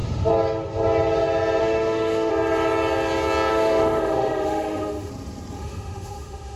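A diesel freight locomotive's multi-chime air horn sounds one long chord of about five seconds as the lead units pass close by, its pitch sagging slightly near the end. Under and after it runs the heavy rumble of the engines and the wheels of the double-stack container cars.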